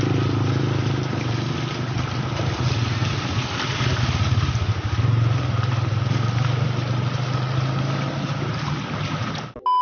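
Motorcycle engine running over the rush of flood water in a street. About nine and a half seconds in it cuts off abruptly to a short, steady test-tone beep.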